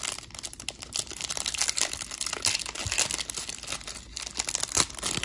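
Clear plastic wrapper crinkling and tearing as it is peeled off a stack of trading cards, a dense run of small crackles that eases off near the end.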